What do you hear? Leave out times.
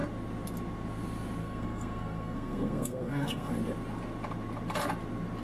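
Scattered metal clicks and knocks as locking pliers are fitted onto the pump shaft of a Craftsman air compressor, over a steady low hum.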